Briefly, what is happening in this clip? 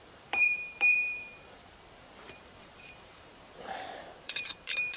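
Metal hand tools clinking, rattling and knocking as they are gathered up and put away.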